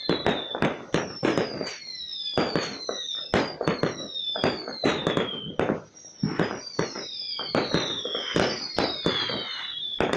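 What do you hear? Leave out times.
Fireworks going off in a long, irregular string of loud bangs and crackles.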